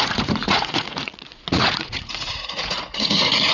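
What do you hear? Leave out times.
Thin ice over shallow water cracking and breaking underfoot.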